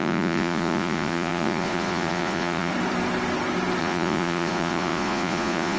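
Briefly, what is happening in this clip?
Factory Cat XR40C ride-on scrubber dryer running while it scrubs a floor: a steady motor hum with several pitched tones over a hiss, growing louder as the machine drives closer.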